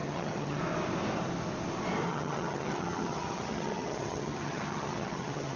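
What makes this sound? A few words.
machinery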